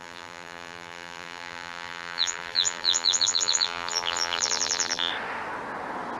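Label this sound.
bird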